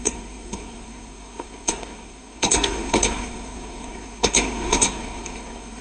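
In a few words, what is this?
computer mouse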